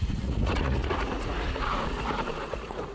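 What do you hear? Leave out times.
Mountain bike riding down a dirt trail.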